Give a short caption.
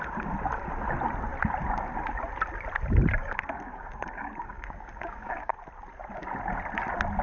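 Muffled underwater water noise picked up through an action camera's waterproof housing while snorkeling.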